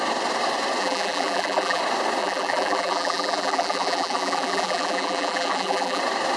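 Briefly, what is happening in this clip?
Pence Bull Pup steam traction engine running steadily: a small steam shovel swing engine driving an early crossmount gas-tractor gear transmission, giving an even mechanical running clatter.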